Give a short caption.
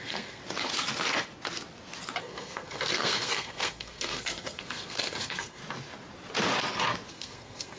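Hard plastic packaging tray and cardboard insert being handled while a webcam is worked free: irregular clicks, knocks and crackling rustles.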